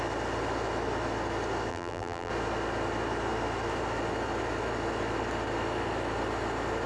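Steady low hum and hiss that holds even throughout, with no distinct events.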